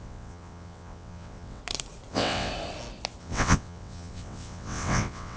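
Hand riv nut tool being squeezed to set M6 rivet nuts in the motorcycle's mounting bracket. There are a few sharp metallic clicks about halfway through, with fainter handling rustles and clicks around them.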